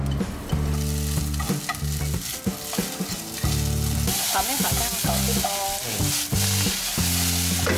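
Japanese-style fried noodles and vegetables sizzling as they are stir-fried with chopsticks in a nonstick pan over a gas flame. The sizzle grows louder and brighter about four and a half seconds in.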